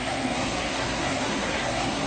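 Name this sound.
band sawmill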